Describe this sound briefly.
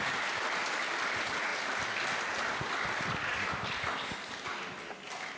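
Congregation applauding.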